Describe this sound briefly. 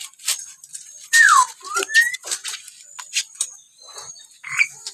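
Common hill myna (beo) calling: a run of clicks and short chips.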